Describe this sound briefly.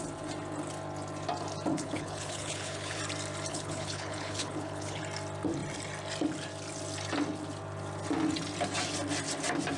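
A MAC AFRIC 90-litre parts washer.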